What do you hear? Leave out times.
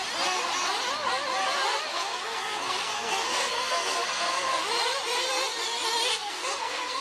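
Several nitro-powered RC off-road racing cars' small two-stroke glow engines buzzing around the track at once, each revving up and easing off so that their pitches constantly rise, fall and overlap.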